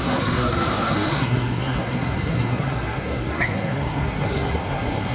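Steady outdoor background noise: a low rumble under a constant high hiss, with a brief burst of hissing in the first second and a half.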